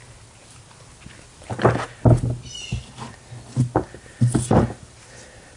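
Plastic-framed HEPA cabin air filters being handled: a cluster of knocks and clatters as the frames are set down on and lifted off the frunk tub, starting about one and a half seconds in. The two loudest knocks fall near the middle and near the end.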